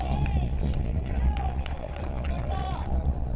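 Footballers shouting short, high calls to each other during play, with a few sharp knocks and a steady low rumble underneath.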